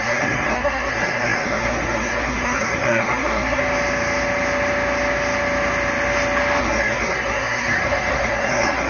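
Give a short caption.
An engine running steadily, with a constant whine over it.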